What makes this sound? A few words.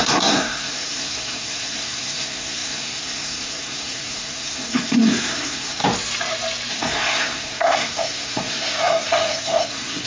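sautéing onions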